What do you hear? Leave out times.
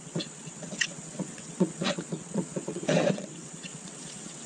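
People eating rice and chicken with their bare hands at close range: chewing, lip smacks and scattered small clicks, with a couple of short low murmurs.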